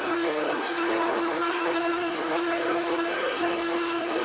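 Steady cabin drone of a Bombardier Dash 8 Q400's turboprop engines and six-bladed propellers, heard from inside the cabin: one strong, even hum over a rushing noise.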